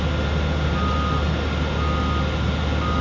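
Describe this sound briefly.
Heavy machinery running with a steady low hum.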